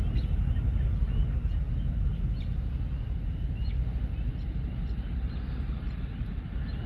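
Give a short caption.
Dusk field ambience.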